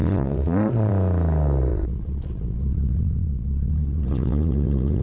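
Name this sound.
car engine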